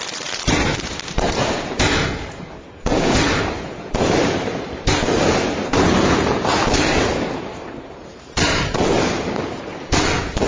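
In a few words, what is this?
fireworks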